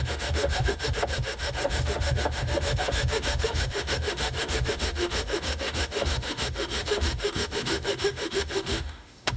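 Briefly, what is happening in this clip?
Silky Gomboy folding pull saw cutting through a log of dry, very hard beech in rapid, steady strokes.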